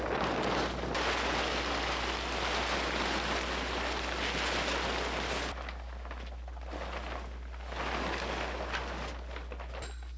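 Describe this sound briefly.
Large waterproof roof tarp rustling and crackling as it is unrolled and dragged up over a metal frame.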